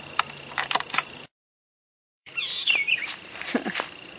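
Steady high-pitched insect drone at the creekside, with a few bird chirps and scattered light clicks. The audio cuts out completely for about a second in the middle.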